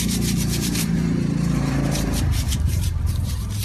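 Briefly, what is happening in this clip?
A stiff green-bristled brush scrubbing the body of a disassembled Walbro carburetor in a pot of cleaning fluid, in quick rasping back-and-forth strokes.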